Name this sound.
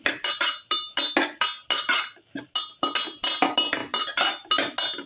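spoon in pan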